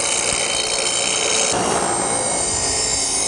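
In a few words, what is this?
bench grinder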